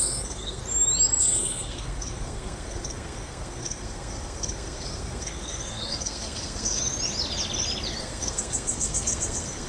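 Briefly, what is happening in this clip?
Outdoor animal calls over a steady high insect trill.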